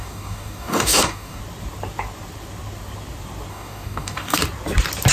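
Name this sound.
book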